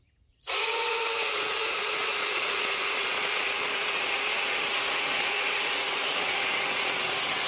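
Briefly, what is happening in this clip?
A 24 V battery-powered mini chainsaw whines briefly, stops.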